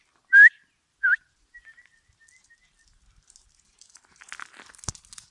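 Two short, loud human whistles, the first rising and the second dipping then rising: a recall whistle to the dogs. From about four seconds in come faint rustles and thuds as large dogs run up over gravel and grass.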